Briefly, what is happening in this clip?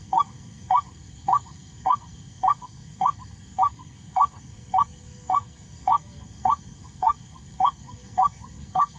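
White-breasted waterhen calling.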